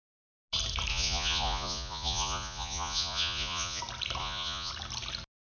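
A stream of liquid splattering onto sandy dirt, starting suddenly about half a second in and cutting off just before the end.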